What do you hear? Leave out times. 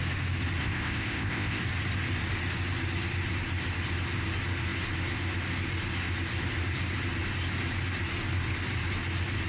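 Dodge Ramcharger's V8 engine idling steadily, with no valvetrain tick now that new pushrods and rocker shafts are fitted.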